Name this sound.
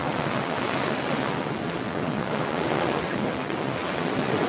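sailboat wind and water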